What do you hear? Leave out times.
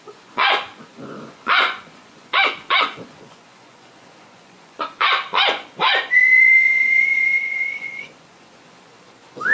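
Old English Sheepdog puppy barking in quick clusters of short, high barks.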